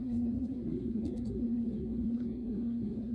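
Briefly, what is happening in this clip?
Steady cabin drone inside an Airbus A320neo on the ground: a low rumble carrying a constant hum.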